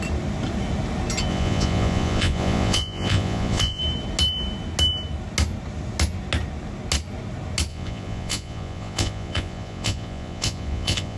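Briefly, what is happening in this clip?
Hand hammer striking a kasi (hoe) head held in tongs on an anvil, sharp metal-on-metal blows.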